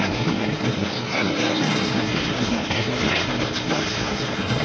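Inside a moving small bus: a steady engine drone mixed with road noise, with a few short clatters from the cabin, about two seconds in and again a little past three seconds.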